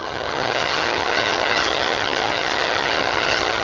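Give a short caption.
KiHa 182/183 series diesel limited express train running through the station at high speed on the main track.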